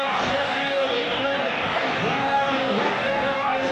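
Large arena crowd cheering and shouting, many voices overlapping at a steady level.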